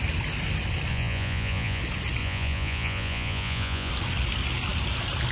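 Steady trickling and splashing of running water from a garden koi pond, with a low rumble underneath.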